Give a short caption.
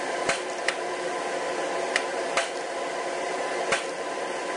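A string of short, sharp, quiet cracks at irregular intervals.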